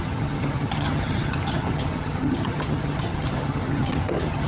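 Irregular clicks and taps of a computer keyboard and mouse while working a 3D program, about a dozen in a few seconds, some with a soft thud of the desk beneath them.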